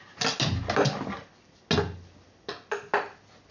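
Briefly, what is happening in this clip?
A puppy knocking about a hollow plastic bowling-pin toy, which clatters against the wooden wardrobe door and floor in quick, irregular knocks, with a few heavier thumps.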